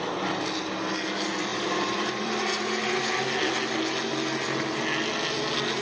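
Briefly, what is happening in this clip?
Several sports-prototype and GT race cars driving past in a close stream at speed, their engines running loud and continuous. Overlapping engine notes rise and fall in pitch as the cars come by and pull away.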